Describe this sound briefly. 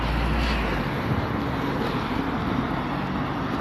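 Steady roar of passing motor traffic.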